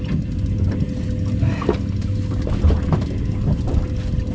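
Outboard motor idling, a steady low hum with a faint steady whine, with scattered light clicks and knocks of gear being handled on the boat.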